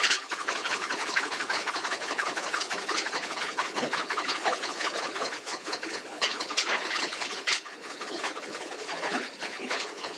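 Cow being milked by hand: jets of milk squirting from the teats into a metal pail in a quick run of short hissing squirts.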